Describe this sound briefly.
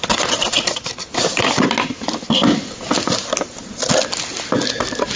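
A cardboard box and a clear plastic display case being handled and slid apart: faint rustling, scraping and scattered light clicks.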